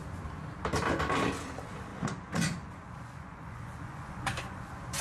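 Kitchen clatter from handling an air fryer basket and a metal springform cake pan: a burst of knocking and scraping about a second in, one sharp knock, the loudest, a moment later, then a few light taps.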